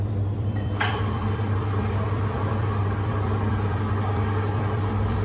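Steady low hum of café machinery behind an espresso counter, with a sharp clink about half a second in and light clatter of cups and dishes.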